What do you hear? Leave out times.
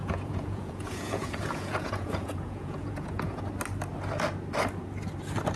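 A cardboard model box being handled and opened.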